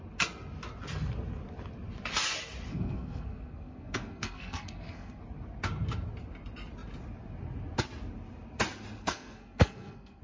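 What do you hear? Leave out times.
Gold-plated hollow square iron tubes clinking and knocking against each other as frame sections are handled and fitted together, a series of irregular sharp metallic clicks over low rumbling handling noise.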